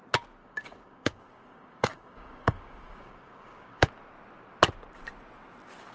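Hatchet splitting a piece of wood set upright on a stump: about six sharp chopping blows, roughly one a second, with a few lighter knocks between them.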